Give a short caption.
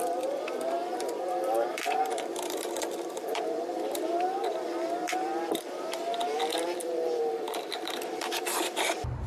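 Irregular small clicks and taps as screws and a screwdriver are worked into the plastic housing of a portable bandsaw, starting the cover screws by hand.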